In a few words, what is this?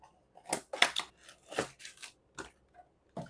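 booster packs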